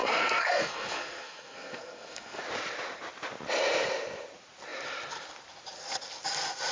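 Snow being brushed and scraped and winter clothing rustling as a snow-capped trap on a pole is handled by hand. The sound comes in irregular bursts, loudest about half a second in.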